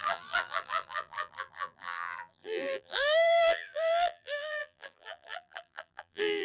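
A man laughing hard in rapid bursts, breaking into high-pitched, rising laughs about halfway through, with another burst of laughter near the end.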